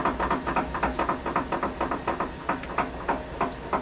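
Drill bit spinning in a wood lathe's headstock chuck, boring into the end of a walnut post pressed on by hand, heard as a faint, even ticking about six times a second over a low hum.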